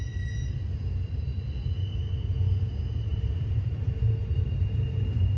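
Train rolling through a tight curve: a loud, steady low rumble with a high, steady wheel-flange squeal over it that grows stronger partway through.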